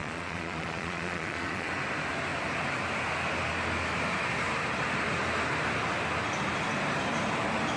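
Steady rushing noise of passing vehicle traffic, growing gradually louder.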